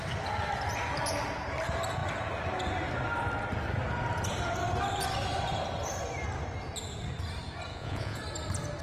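Basketball game on a hardwood gym floor: a basketball bouncing in repeated thuds, over indistinct voices of players and spectators in the large, echoing gym.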